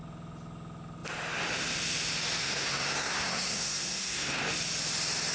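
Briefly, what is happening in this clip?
Airbrush hissing as it sprays paint onto a wooden fishing lure. The air stops in a few short breaks.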